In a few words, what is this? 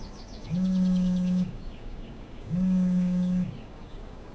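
mobile phone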